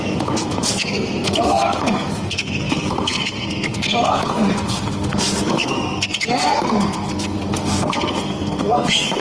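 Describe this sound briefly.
Tennis ball struck by rackets and bouncing on a hard court during a rally.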